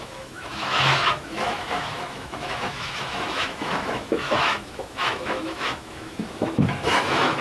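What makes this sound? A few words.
shovel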